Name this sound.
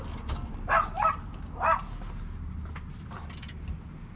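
dog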